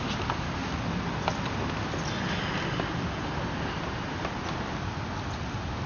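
Outdoor background noise: a steady low rumble and hiss with a few faint, scattered ticks.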